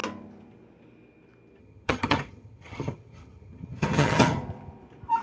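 Metal baking tray clanking and scraping against the oven rack as it is handled: a sharp knock about two seconds in, a lighter one a second later, then a louder scraping rattle around four seconds in.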